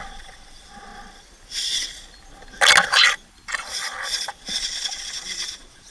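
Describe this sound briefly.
RC rock crawler's motor and gears whining in short bursts as it drives on rock.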